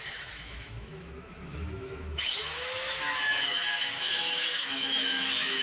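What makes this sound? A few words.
angle grinder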